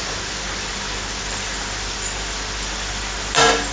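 Crostoli pastry deep-frying in hot vegetable oil in an electric frypan: a steady, even sizzle. A short sharp sound breaks in about three and a half seconds in.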